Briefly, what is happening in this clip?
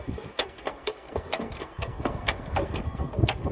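Ratchet tie-down straps being cranked in repeated strokes under heavy load.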